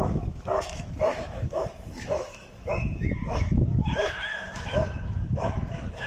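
Dog barking repeatedly, about two barks a second, with a longer drawn-out call a little past halfway.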